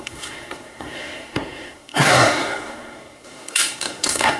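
A loud, breathy exhale like a sigh about two seconds in, fading over about a second, then several sharp clicks near the end.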